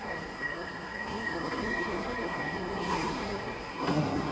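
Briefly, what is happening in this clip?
Stockholm metro train pulling out of an underground station.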